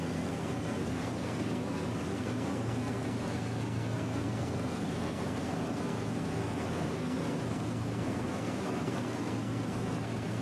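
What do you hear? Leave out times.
Tour catamaran's twin turbocharged Detroit Diesel engines running at cruising speed: a steady low drone with water rushing along the hull.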